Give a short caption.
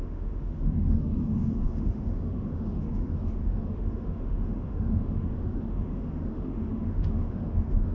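Low road and engine rumble heard inside the cabin of a 2021 Audi A4 Avant while driving. It is steady.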